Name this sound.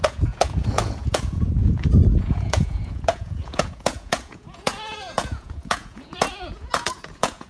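goat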